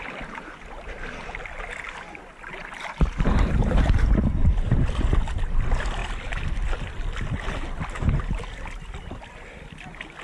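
Lake water lapping and splashing around an action camera held at the surface by a swimmer. From about three seconds in, a much louder low rumbling buffeting comes in as the camera is handled in the water, easing off near the end.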